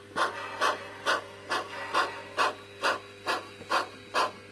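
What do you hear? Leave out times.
HO-scale Pennsylvania Railroad 0-6-0 steam switcher model with a Tsunami sound decoder.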